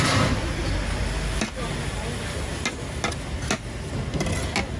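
Large chef's knife cutting the rind off a netted melon. A rasping slice comes at the start, followed by five sharp knocks as the blade meets the plastic cutting board.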